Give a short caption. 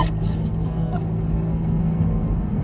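A car's engine and road hum heard inside the cabin.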